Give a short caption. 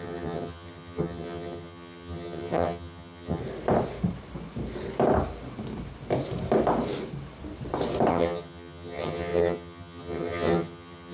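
Metal screw lids being twisted tight onto glass jars by hand.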